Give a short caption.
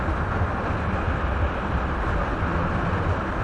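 Steady road and tyre noise of a car driving at highway speed, heard inside the cabin through a dashcam's microphone.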